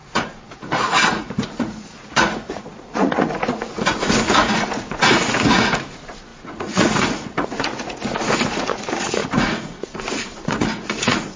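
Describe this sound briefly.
Heavy black underground secondary service cable being pulled by hand up through conduit into an electric meter base: irregular scraping and rustling of the cable sliding, with a few sharp knocks.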